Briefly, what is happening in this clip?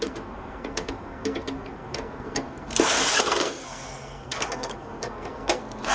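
Power drill with a screwdriver bit driving screws into a microwave oven's metal chassis, refastening the magnetron. It runs in three short bursts, the motor's pitch rising as it spins up, with clicks and knocks of handling in between.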